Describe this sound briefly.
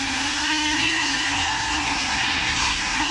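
Motors and propellers of a GEPRC Cinelog35 ducted cinewhoop FPV drone in flight, a steady buzzing whine whose pitch drifts up and down with the throttle.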